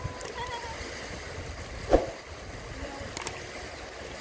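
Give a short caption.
A fast river rushing steadily over stones.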